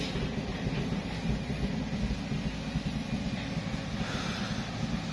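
A vehicle engine running with a steady, uneven low rumble.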